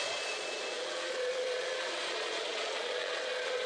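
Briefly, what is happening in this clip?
O-gauge model trains running on three-rail track, a steady rolling rumble of wheels and motors.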